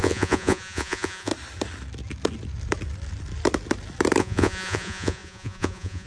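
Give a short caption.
Fireworks display: a continuous barrage of sharp bangs and crackling from aerial shells and comets, over a steady low rumble.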